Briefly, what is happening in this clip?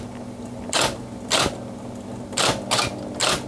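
Electric golfball typewriter with a Diplomat 72 type ball typing out a line: about a dozen sharp keystroke clacks at an uneven pace, some in quick runs, over the steady hum of its running motor.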